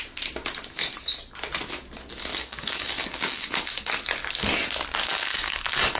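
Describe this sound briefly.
Red plastic snack packet crinkling and crackling in the hands, close to the microphone, in quick, uneven bursts of crackles.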